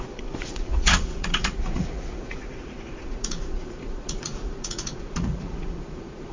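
Scattered light clicks of a computer mouse and keyboard at a desk, coming singly and in short clusters, with a quick run of several clicks about five seconds in.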